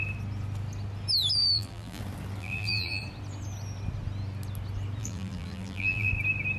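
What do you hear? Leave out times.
Backyard songbirds calling: short chirps repeated in quick runs of three or four notes, with thin high falling whistles above them, over a low steady hum.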